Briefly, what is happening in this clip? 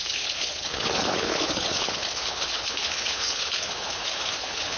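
Heavy rain falling steadily on wet paving.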